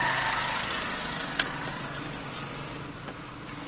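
A motor running steadily at idle in the background, slowly fading, with a single click about one and a half seconds in.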